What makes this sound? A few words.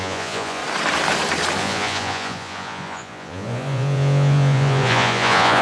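car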